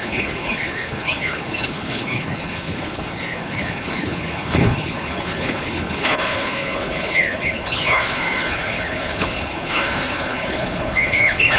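Bells struck several times from about six seconds in, each stroke's tones ringing on, over birds chirping and outdoor background noise; a single sharp knock sounds about four and a half seconds in.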